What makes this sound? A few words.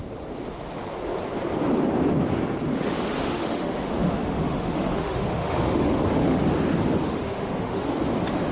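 ocean waves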